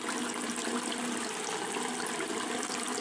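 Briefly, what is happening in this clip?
Water running in a bathroom.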